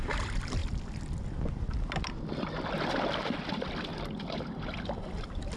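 Gusty wind rumbling on the microphone, with water washing and a few sharp clicks scattered through.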